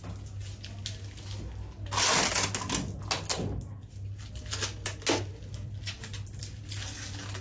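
Rustling and crackling of flower stems and leaves as stems are worked into a large hand-tied bouquet of alstroemeria and iris, loudest about one and a half to three and a half seconds in, with a sharp crack about four and a half seconds in.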